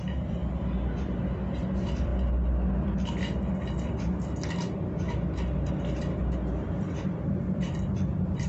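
A kitten bats a plastic drinking straw around on a ceramic tile floor, making light, irregular clicks and scratches, over a steady low background hum.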